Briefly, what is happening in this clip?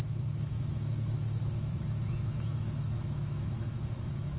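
Low, steady rumble of a distant engine.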